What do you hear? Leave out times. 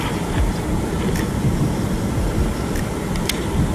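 Steady low rumble of road traffic on the bridge, with a few faint clicks.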